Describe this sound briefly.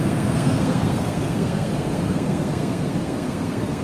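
Steady rushing of turbulent water churning in the Indus just below Tarbela Dam.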